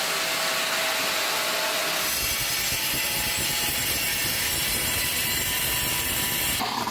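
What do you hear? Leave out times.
A power tool cutting ceramic floor tile.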